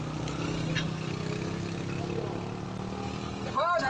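A motor scooter and a car labour up a steep hairpin climb, their engines making a steady low hum, with a sharp click about a second in. Loud shouted calls break in near the end.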